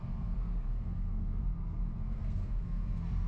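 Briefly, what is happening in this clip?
Steady low rumble of a car's road and engine noise, heard from inside the cabin while driving slowly.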